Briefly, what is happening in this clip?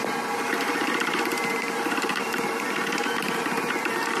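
A spatula stirring egg yolks and cream cheese in a ceramic bowl: soft scraping with irregular clicks of the utensil against the bowl's sides, over a faint steady hum.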